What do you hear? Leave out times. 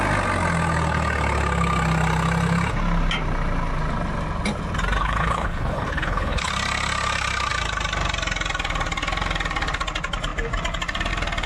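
Swaraj 744 FE tractor's three-cylinder diesel engine running under load while its front dozer blade pushes soil. The engine note rises and falls several times.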